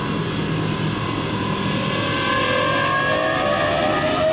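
Keihan 9000-series electric train pulling away from the platform: its motors start up about two seconds in with a whine of several tones rising steadily in pitch as it gathers speed.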